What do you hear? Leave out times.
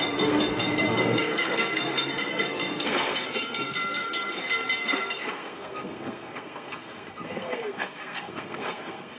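Open-air electric trolley car running along the track.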